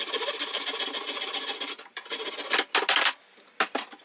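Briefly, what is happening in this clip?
Hand saw cutting through wood.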